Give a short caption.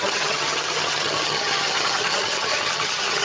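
Small Thai-built tractor's single-cylinder diesel engine running steadily under load, driving a PTO rotary tiller through soil.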